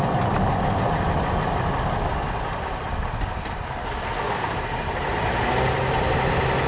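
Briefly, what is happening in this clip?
Tyre and road noise from a 2011 Toyota 4Runner on the move, heard at the front wheel from under the body, with the engine hum rising and falling in pitch.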